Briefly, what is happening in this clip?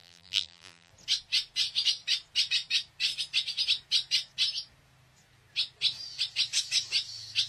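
Barn swallow twittering.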